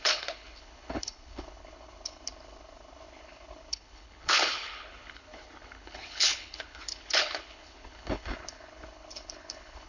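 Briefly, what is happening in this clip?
Adder repeating pistol crossbow shooting bolts into a block of ballistic gelatin.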